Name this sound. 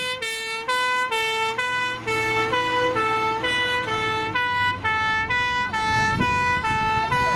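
siren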